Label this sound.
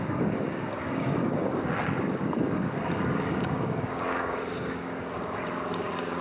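engine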